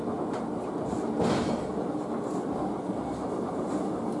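Sakamoto Cable funicular car rolling downhill on its rails with a steady rumble and faint hum, and a single sharp clunk about one and a half seconds in.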